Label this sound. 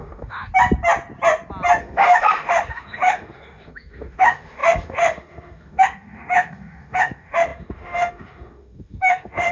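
shepherd's whistle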